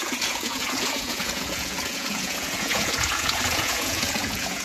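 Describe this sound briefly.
Spring water trickling along a folded green leaf used as a spout and splashing into a small rock pool, a steady pouring sound.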